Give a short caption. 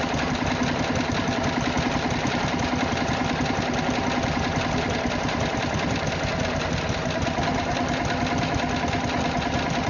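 1940s stationary engines running steadily, with an even, fast beat that does not change.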